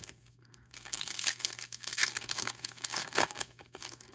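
Foil wrapper of a 2019 Topps Gallery trading card pack crinkling and tearing as it is handled and ripped open: a couple of light clicks, then dense crackling from about a second in until near the end.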